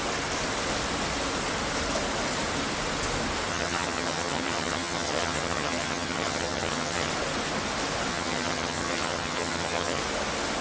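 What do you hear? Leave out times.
Steady rain falling, an even hiss with a few louder individual drops standing out now and then.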